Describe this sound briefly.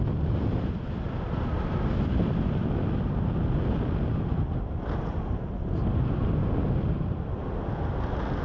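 Airflow buffeting the camera's microphone during paraglider flight.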